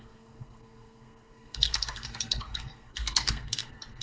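Computer keyboard being typed on in quick bursts of keystrokes. It pauses for about a second and a half near the start, then resumes.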